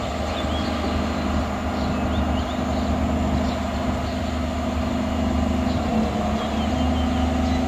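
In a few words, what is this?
diesel engine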